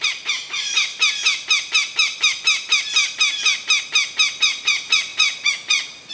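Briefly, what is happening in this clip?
Northern goshawk giving its harsh, repeated kak-kak-kak alarm call.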